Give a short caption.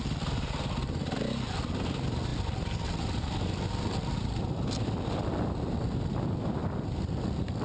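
Dirt bike engine running steadily under way, heard close up from the rider's helmet.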